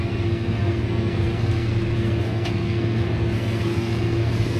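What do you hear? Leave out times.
Tower crane machinery heard from inside the operator's cab: a steady hum with a constant mid-pitched tone while the crane carries a suspended roof cassette, with a few faint clicks.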